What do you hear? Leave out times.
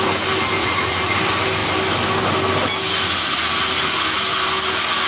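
Large vertical band sawmill running and ripping logs: a continuous hiss of the blade cutting wood over a constant tone from the machine.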